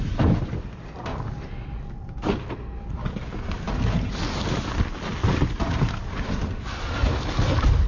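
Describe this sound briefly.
Cardboard boxes, plastic bags and styrofoam being shifted about by hand in a dumpster: continuous rustling and crinkling, with scattered knocks.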